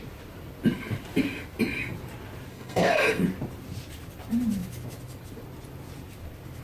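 A person coughing once, loudly, about three seconds in, after a few short, softer throat sounds.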